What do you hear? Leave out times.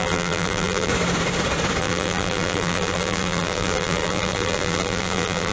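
Antique steam traction engine running steadily under load, driving a large generator through a long flat belt. A steady, dense mechanical running noise that does not change.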